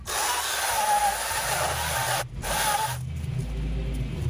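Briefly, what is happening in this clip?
Cordless electric saw cutting brush and small stems, run in repeated bursts with short stops between them. Its motor whine wavers in pitch as it bites into the growth.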